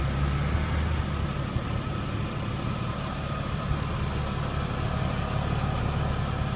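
A Chrysler Crossfire's 3.2-litre V6 idling through an aftermarket Crooketuning exhaust system, a steady low rumble from the twin tailpipes.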